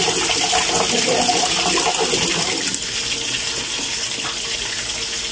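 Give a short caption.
Tap water running in a steady stream into a kitchen sink.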